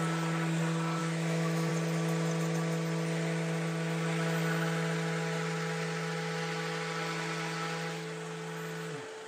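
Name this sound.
orbital sander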